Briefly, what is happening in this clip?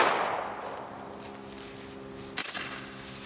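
Hand-held roman candle firing shot after shot.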